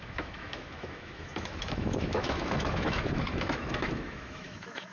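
Narrow-gauge Hunslet saddle-tank steam locomotive and its coaches passing close by, with a run of sharp clicks and clatter from the wheels on the track. It grows loudest about halfway through as the train goes past, then fades after about four seconds.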